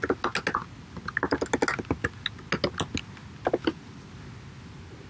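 Typing on a computer keyboard: short bursts of keystrokes that stop a little before four seconds in.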